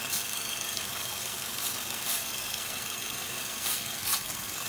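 Car engine idling while short bursts of aerosol spray hiss several times around the fuel injector bases. The idle changes as the spray is drawn in through a vacuum leak at a failed injector seal.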